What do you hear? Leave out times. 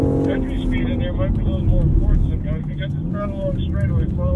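Turbocharged 3.0-litre straight-six of a 2019 BMW X4 M40i heard from inside the cabin under hard track driving in manual mode.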